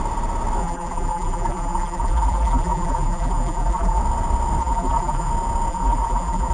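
Class 73 electro-diesel locomotive standing still and running, a steady high whine over a low rumble that grows a little about two seconds in.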